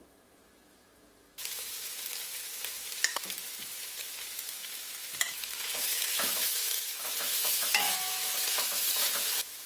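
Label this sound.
blender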